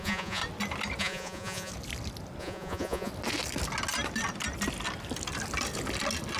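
Hand pump being worked: the metal handle clanks and water pours and splashes from the spout, running over cupped hands. The clanks and splashes come irregularly, busiest a little past halfway.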